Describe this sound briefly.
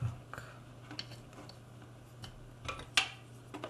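Scattered clinks, taps and knocks of tools and the shoe being handled on a workbench during sole repair.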